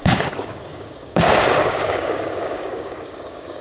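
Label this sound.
fireworks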